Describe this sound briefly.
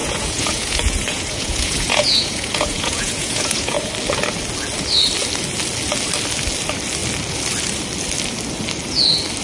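Chopped onion frying in hot oil in a grill pan over a campfire.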